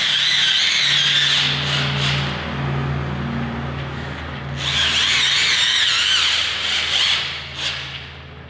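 Corded electric drill running under load as it bores into the bottom track of a UPVC partition frame. It has a steady motor hum, with a high whine at the start and again about five seconds in, and dies away near the end.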